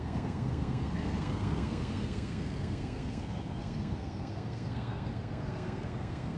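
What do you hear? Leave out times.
Wind buffeting the microphone, heard as a steady low rumble, over faint street traffic.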